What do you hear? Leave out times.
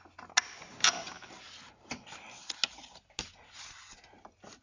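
Irregular clinks, knocks and scrapes of hand tools and metal parts on a car's engine, as the engine mount is being refitted.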